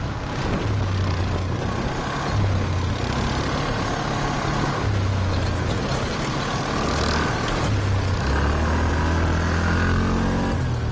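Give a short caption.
Yamaha Rhino side-by-side's single-cylinder engine running under way, its note rising and falling with the throttle several times, over a steady hiss of wind and trail noise.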